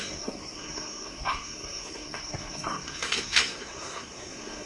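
Night chorus of crickets: a steady high-pitched trill, with frogs and other creatures giving several short chirping calls over it. The loudest call comes a little after halfway, and there are two faint low thuds.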